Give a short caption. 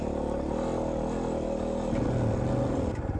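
Yamaha Serow 250's air-cooled single-cylinder engine running steadily as the motorcycle rides the dirt course.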